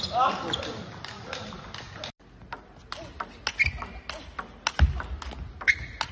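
Table tennis rally: the celluloid ball clicking off rackets and table in quick succession, several hits a second, after a short spoken word at the start. A low thump about five seconds in.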